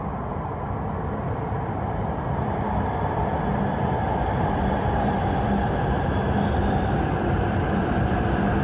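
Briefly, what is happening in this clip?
E5 series Shinkansen bullet train pulling in along the platform.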